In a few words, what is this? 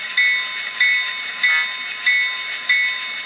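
locomotive bell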